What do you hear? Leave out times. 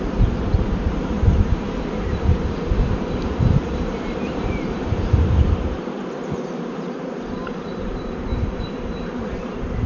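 Many honeybees buzzing steadily around an opened hive and swarm.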